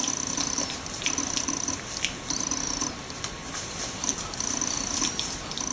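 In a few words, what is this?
dog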